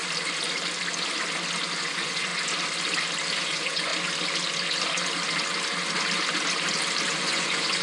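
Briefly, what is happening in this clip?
Water trickling and splashing steadily in an aquarium sump, with scattered small ticks and a steady low hum underneath.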